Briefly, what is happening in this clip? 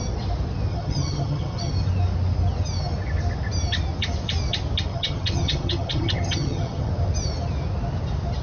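Birds chirping again and again in short, high, downward-slurred notes.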